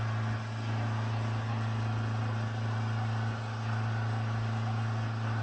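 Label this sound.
boat engine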